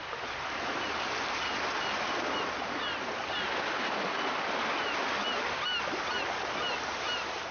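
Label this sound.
ocean surf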